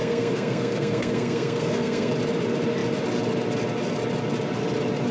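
Microwave oven running mid-cycle: a steady, even hum.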